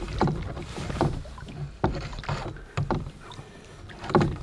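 A few faint, scattered splashes and knocks at the side of a canoe while a hooked lake trout is being brought in to the landing net; the loudest comes near the end.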